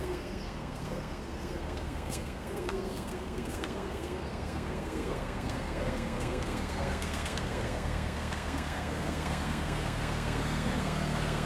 The Constitution, St Pancras Way, London, UK - Regent's Canal towpath near Camden
Regent's Canal towpath, underneath the bridge on Royal College Street near Camden, London. The sound of a boat passing, runners, birds, baby pigeons and distant chatting.
England, United Kingdom, 18 January 2022